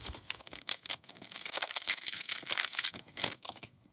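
The foil wrapper of a Pokémon Scarlet & Violet 151 booster pack being torn open and crinkled by hand: a dense, irregular run of crackles that stops just before the cards come out.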